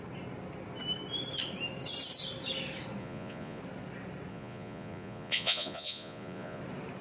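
Baby monkeys giving short high-pitched squeaks: one squeal about two seconds in, and a quick run of about four sharp squeaks about five and a half seconds in.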